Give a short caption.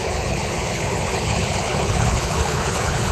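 Creek water running fast over rocks and small cascades: a steady, even rushing noise that does not change.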